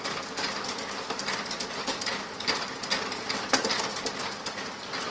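Mahjong tiles clicking faintly and irregularly as players draw and discard on the table, with a slightly louder click about three and a half seconds in.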